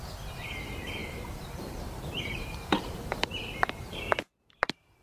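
Outdoor background noise with birds chirping, and a few light plastic taps and clicks about three seconds in. The sound cuts out for about a second, then a quick run of taps starts near the end.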